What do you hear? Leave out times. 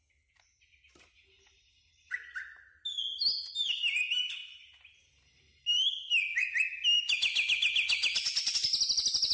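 Cucak ijo (greater green leafbird) singing loudly in long phrases of fast rattling trills and swooping notes, with brief pauses between phrases.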